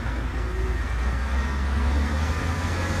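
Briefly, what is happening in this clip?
Caterpillar wheel loader's diesel engine running.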